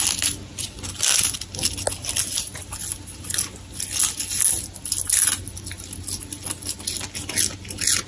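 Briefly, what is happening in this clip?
A miniature schnauzer crunching and chewing crispy dehydrated kale, in bursts of sharp crackly crunches with pauses between.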